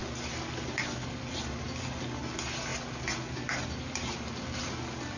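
Spatula stirring chopped pork and vegetables around a nonstick wok, with a few sharp clicks of the spatula against the pan, the loudest about a second in and again a little past halfway, over a steady low hum.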